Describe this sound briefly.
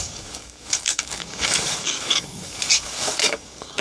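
A few sharp, separate clicks and taps of small plastic parts and tools being handled and set down on a wooden workbench.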